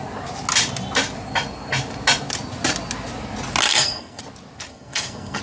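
Irregular sharp clicks and taps of a laptop's plastic casing and a hand tool being handled during disassembly. About four seconds in there is one louder, longer clatter.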